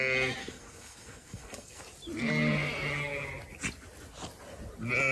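Zwartbles sheep bleating: three drawn-out bleats of steady pitch, one tailing off about half a second in, another lasting about a second around the middle, and a third beginning near the end.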